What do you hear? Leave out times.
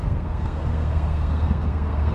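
Tail end of a slow freight train rolling past: a steady low rumble from the cars and caboose.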